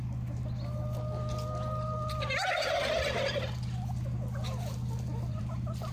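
A chicken calling: one long steady note held for about a second and a half, then a loud, harsh squawk lasting about a second.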